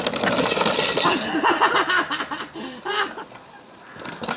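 A small children's bike rattling and clattering over a bumpy dirt trail, with a loud knock about a second in, and people laughing in quick bursts.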